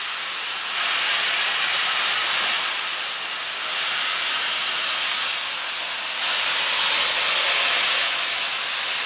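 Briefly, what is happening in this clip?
Steam locomotive hissing loudly as steam jets out low beside the track while the train creeps along.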